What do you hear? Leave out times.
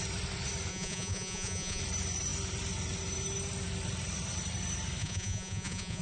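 An engine running steadily: a low, continuous hum.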